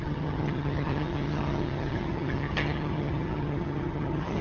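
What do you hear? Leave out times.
Heavy earth-moving machinery's diesel engine running steadily with a low rumble.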